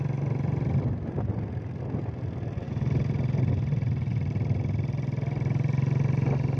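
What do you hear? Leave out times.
Small motorcycle engine running steadily while being ridden, a constant low hum with road and air noise.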